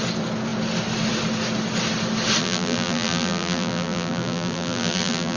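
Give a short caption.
Steady low electrical hum over a constant background hiss, with a few soft brief noises at irregular moments.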